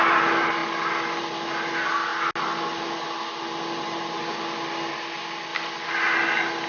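Audio of the viral 'mysterious sounds under the Euphrates River' TikTok clip, played back sped up: a steady hum under a hiss of noise, with short swells of higher noise at the start and about six seconds in. The uploader takes the recording for a hoax.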